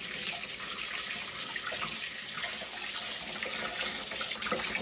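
Kitchen tap running steadily into a sink while freshly thinned carrots are washed under the water, with a few light knocks.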